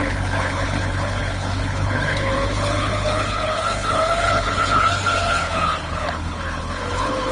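Bobcat B300 backhoe loader's diesel engine running as the machine drives, with a whine over the steady engine hum that climbs in pitch about two seconds in, drops away briefly around six seconds, and climbs again near the end.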